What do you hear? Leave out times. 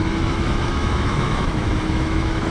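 KTM 890 Duke R's parallel-twin engine held under heavy throttle at high speed, its note climbing slowly for long stretches under loud wind rush.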